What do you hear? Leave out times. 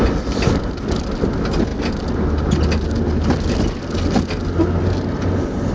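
Four-wheel drive driving along a rough dirt track, heard from inside the cabin. A steady low engine hum runs under many scattered knocks and rattles.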